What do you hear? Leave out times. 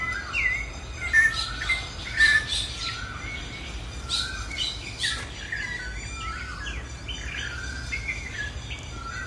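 Small birds chirping with many short, repeated calls.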